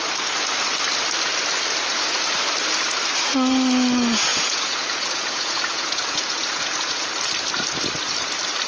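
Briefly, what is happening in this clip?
Steady hiss of flowing stream water in a rocky gorge, with a few faint clicks.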